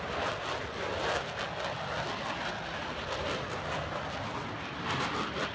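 Jet noise from an F-22 Raptor's twin turbofan engines as the fighter flies its display low over the airfield: a loud, steady rushing roar with a deep rumble underneath.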